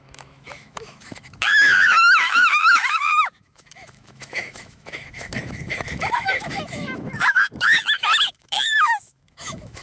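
Children screaming in high, wavering shrieks without words. One long loud scream comes about one and a half seconds in; more shorter shrieks follow in the second half, over rough rumbling from a jostled handheld camera.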